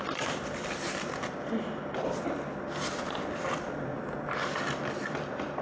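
Paperback picture book being handled: pages and cover rustling and crackling in several short bursts, the loudest about half a second in.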